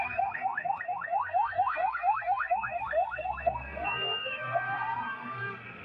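Ambulance siren in its fast yelp mode, rising sweeps at about five a second. About four seconds in it changes to a short steady tone and then a slow rising wail.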